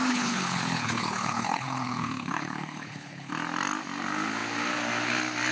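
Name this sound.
quad bike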